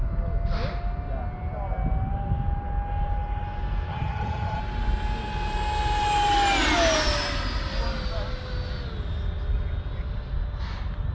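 Whine of a Freewing L-39 RC jet's electric ducted fan as it flies past: a steady whine climbs slowly in pitch, is loudest about six and a half seconds in, then drops in pitch as the jet passes and moves away. A low wind rumble on the microphone lies underneath.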